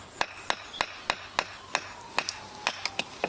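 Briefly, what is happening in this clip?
Steel bushcraft multi-tool blade chopping and splitting small sticks of wood on a wooden chopping block. It gives a few scattered knocks.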